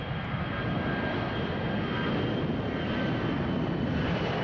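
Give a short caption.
An Airbus A321-211's CFM56 turbofan engines at takeoff power as the airliner rolls down the runway: a loud rush that grows louder, with a high whine that slides slowly down in pitch as it passes.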